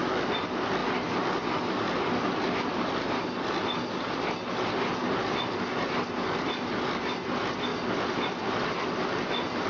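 Carton packing machine running with a steady mechanical clatter, faint high ticks coming through it at uneven intervals.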